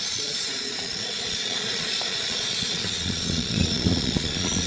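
Wind buffeting the camera microphone: a low, irregular rumble that grows louder over the last two seconds, over a faint steady hiss.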